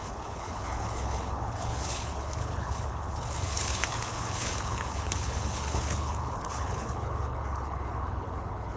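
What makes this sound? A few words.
plant rustling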